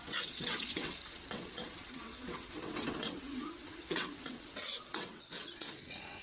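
Minced garlic frying in oil in a wok, stirred and pressed with a metal spoon: a steady sizzle with repeated clicks and scrapes of the spoon on the pan. The hiss grows louder near the end.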